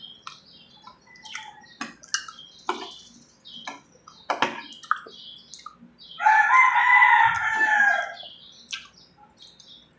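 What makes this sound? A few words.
rooster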